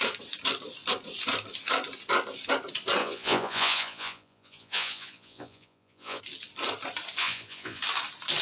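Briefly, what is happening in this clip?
Scissors cutting through brown pattern paper.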